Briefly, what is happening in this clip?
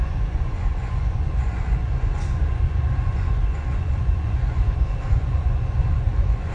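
Dubai Metro Red Line train running at speed along the elevated track, heard from inside the car: a steady, deep rumble with a faint higher hum above it.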